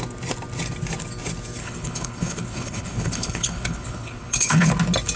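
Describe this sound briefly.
Screwdriver backing out the throttle-body screws of a Holley 1904 one-barrel carburetor: a run of small metal clicks and ticks.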